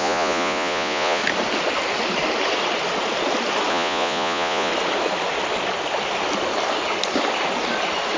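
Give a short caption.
Fast-moving creek water rushing steadily, with a few sharp clicks over it.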